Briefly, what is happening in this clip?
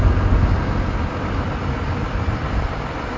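Iveco Stralis truck's six-cylinder diesel engine running while it drives the hydraulics of its truck-mounted loader crane as the boom is moved. The engine note shifts slightly in pitch and loudness, with a thin high whine that wavers in pitch.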